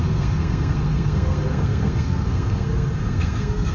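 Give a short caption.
KSRTC Sarige bus's diesel engine running steadily as the bus drives.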